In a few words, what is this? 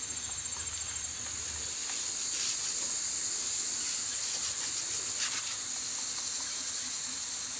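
insects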